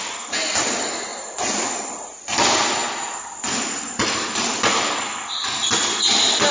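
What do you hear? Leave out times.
Basketball bouncing on an indoor court floor as a player dribbles.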